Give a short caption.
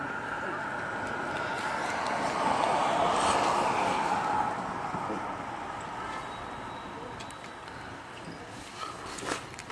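City street noise heard from above.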